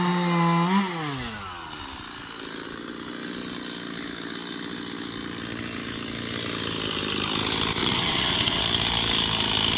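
Two-stroke chainsaw running at high revs for about two seconds, with a brief rise in pitch before it drops back to idle. It then idles steadily.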